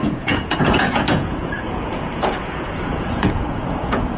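Metal harness chains of a tram horse clinking and knocking: a quick run of clicks in the first second and a half, then a few single ones.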